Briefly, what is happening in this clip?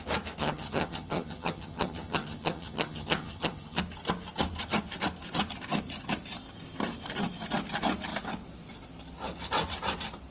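A small flat metal scraper blade scraped in quick repeated strokes across a rusty steel vehicle floor pan, rasping off caked rust and matted fibrous padding, with brief pauses between runs of strokes.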